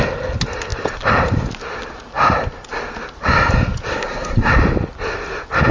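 Mountain bike rolling down a dirt trail: tyre, frame and wind noise swelling and fading about once a second.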